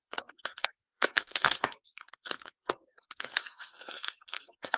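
Packing wrap being torn and crumpled by hand as an item is unwrapped: irregular crackling and rustling in uneven bursts.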